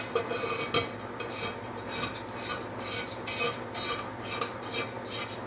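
Razor blade scraping dried web-paint resist off sandblasted glass in short, irregular strokes, about two a second. The paint is clinging and not coming away easily.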